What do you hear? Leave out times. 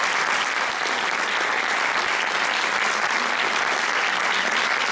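Audience applauding, a dense and steady clapping that keeps up without letting off.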